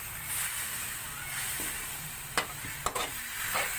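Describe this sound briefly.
Marinated beef slices and garlic sizzling in a wok as a metal spatula stirs them.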